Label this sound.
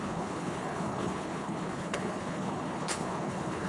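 air rifle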